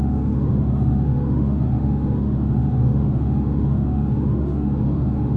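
In-cabin drone of a 2013 Chrysler 300C's straight-piped 5.7-litre Hemi V8 (cats gutted, resonators and mufflers removed) cruising steadily at highway speed, about 77 mph, with road noise underneath.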